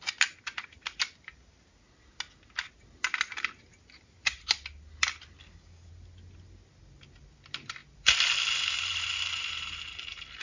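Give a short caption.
Diecast metal model cars and their boxes being handled: irregular small metallic and plastic clicks and taps.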